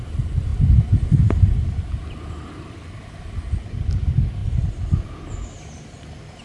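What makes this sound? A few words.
wind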